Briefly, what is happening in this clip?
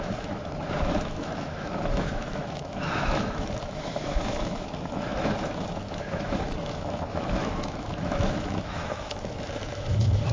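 Longboard wheels rumbling over a rough gravel path as the rider kick-pushes.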